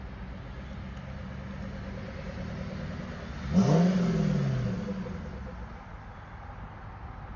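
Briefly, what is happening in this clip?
1996 Mustang SVT Cobra's 4.6-litre V8 through a Bassani exhaust.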